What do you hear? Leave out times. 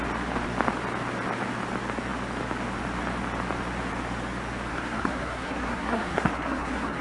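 Steady hiss of off-air television static, with scattered small crackles and a low steady hum underneath.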